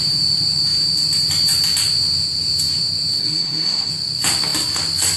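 Crickets trilling, one steady high-pitched note, over a low hum. A few soft rustles and taps come near the end.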